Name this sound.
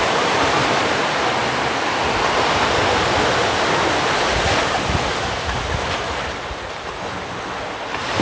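ocean waves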